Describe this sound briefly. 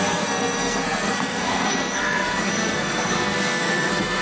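Mi-2 helicopter's twin GTD-350 turboshaft engines and rotor running, heard from inside the cockpit: a steady loud roar with a turbine whine that slowly rises in pitch as the revs come up.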